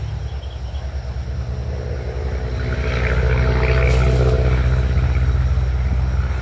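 Strong wind buffeting the microphone as a low, unsteady rumble that swells about two and a half seconds in and stays louder.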